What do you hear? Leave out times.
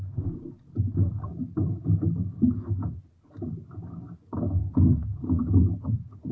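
Small fishing boat rocking in choppy water: irregular low thuds and rumbling as waves slap against the hull.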